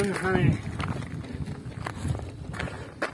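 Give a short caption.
Indistinct voices talking in the background, with a few short clicks and knocks.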